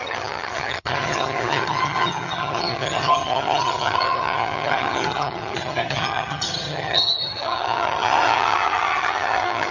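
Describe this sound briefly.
Live basketball game sound in a gymnasium: the ball bouncing on the hardwood under overlapping spectators' voices and shouts that echo in the hall.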